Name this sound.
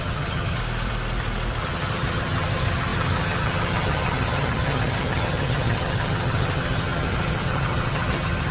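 car engine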